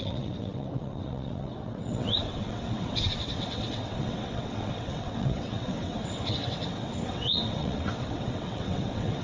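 Small bird calling: two short upward-sliding chirps about five seconds apart, the second the loudest, with a few thin, very high peeps between them, over an otherwise near-silent hush.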